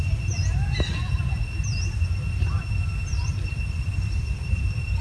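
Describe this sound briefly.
Outdoor ambience: a steady low rumble under a constant high-pitched insect drone.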